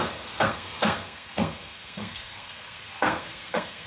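A series of sharp knocks, about two a second at first and then more irregular, with a faint steady high whine behind them.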